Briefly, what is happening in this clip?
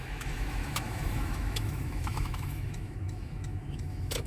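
Low, steady road and tyre rumble inside a moving car's cabin, with a few faint clicks.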